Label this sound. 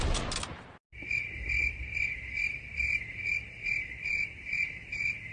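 cricket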